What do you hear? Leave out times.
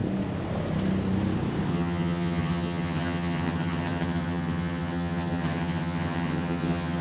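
Komatsu PC75UU mini excavator's diesel engine running under load as the machine pushes and levels gravel.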